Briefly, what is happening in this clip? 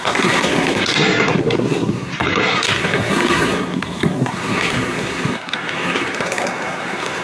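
Skateboard rolling back and forth on a metal quarter pipe, a continuous wheel rumble broken by sharp clacks of the board striking the ramp.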